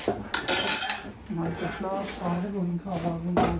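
Wooden spoon stirring and scraping thick semolina halva in a frying pan, with a loud scrape about half a second in.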